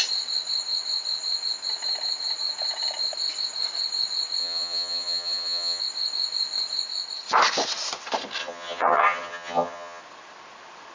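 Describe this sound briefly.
Clicks and metal clinks of a small metal-and-glass candle lantern being handled as a small LED stick light is fitted inside it, in scattered groups.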